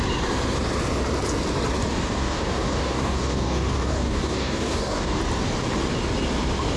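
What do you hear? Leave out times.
Steady low rumbling background noise with no distinct event standing out.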